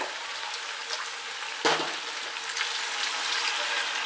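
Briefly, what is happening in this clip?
Mutton stock pouring into a hot pot of fried mutton and ghee, the liquid splashing and sizzling as it hits the fat.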